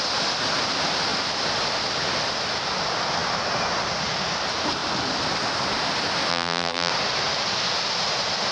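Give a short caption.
Sea surf breaking and washing up a pebble beach, a steady, unbroken rush of water.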